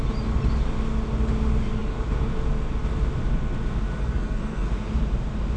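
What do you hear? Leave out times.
The Great Lakes freighter Paul R. Tregurtha passing close alongside: a steady low rumble from the ship's engines and moving water, with a faint hum that comes and goes.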